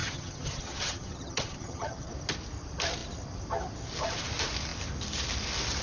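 Insects, such as crickets, buzzing steadily in a high hiss, with a few sharp clicks about one and a half, two and a half and three seconds in.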